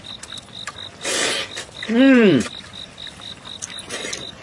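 A man eating stewed beef ribs: a short slurp about a second in, then a single rising-and-falling "mm" of enjoyment. A cricket chirps steadily in the background, about four chirps a second.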